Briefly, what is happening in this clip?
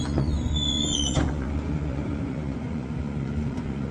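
McNeilus rear-loader garbage truck running its packer cycle: the engine is held at raised revs to drive the hydraulics while the packer blade compacts the load in the hopper.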